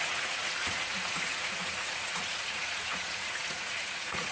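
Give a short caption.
Chicken drumsticks frying in hot oil in a nonstick pan: a steady, dense crackling sizzle that slowly gets quieter.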